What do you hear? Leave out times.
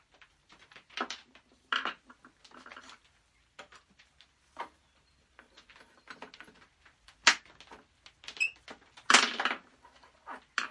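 Metal parts of a Stanley No. 71 router plane clinking and knocking as the plane is stripped down with a screwdriver, with parts and the tool set down on a wooden board. Irregular clicks and knocks.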